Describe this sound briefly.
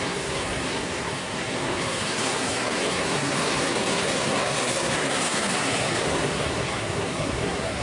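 Ocean surf breaking.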